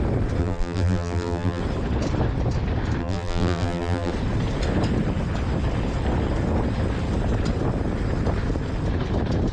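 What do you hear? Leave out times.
Wind buffeting the microphone of a camera on a moving mountain bike, a loud steady low rush with scattered short clicks and rattles from the bike.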